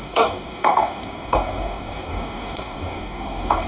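Small sharp clicks and taps of wire terminals and a plastic connector being handled while wiring a motorcycle's ignition harness: about five scattered clicks, the first the loudest.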